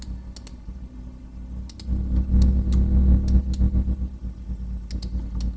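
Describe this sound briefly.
Computer mouse clicks: irregular, sharp, some single and some in quick pairs. Underneath them runs a low hum that swells and fades.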